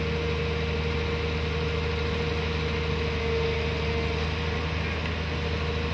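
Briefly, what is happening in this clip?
Watermaster amphibious dredger's diesel engine running steadily as its backhoe arm works in the water.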